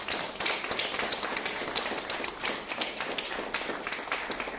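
Audience applauding, with many hands clapping.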